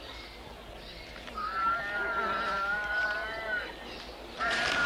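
An animal calling: two long, high, wavering cries of about two seconds each, the second louder and starting near the end.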